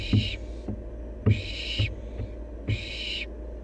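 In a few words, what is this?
barn owl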